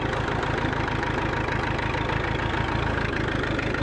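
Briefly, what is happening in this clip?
Massey Ferguson 65 tractor's four-cylinder diesel engine running steadily.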